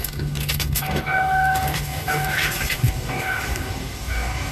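Keys clicking and jingling in the ignition of a 1997 Lincoln Town Car, then the air suspension compressor running with a steady low hum as it raises the lowered rear. From about a second in, the car's warning chime beeps about once a second.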